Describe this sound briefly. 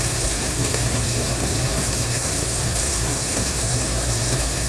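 Meat sizzling steadily on a hot grill, an even crackling hiss with a low steady hum beneath it.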